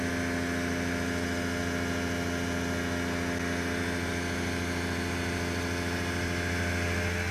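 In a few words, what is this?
aircraft engine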